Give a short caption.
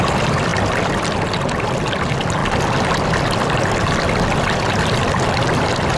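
Aquarium water trickling and splashing steadily, with fine scattered drips.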